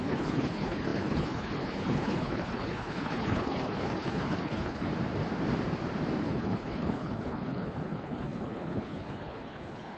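Wind buffeting the microphone, mixed with tyre and road noise from a vehicle driving on a multi-lane road. It makes a steady, heavy rushing noise that dies away near the end.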